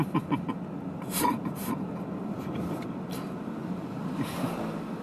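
Steady road and engine noise inside a moving car's cabin, with a brief swell of noise near the end as an oncoming car passes.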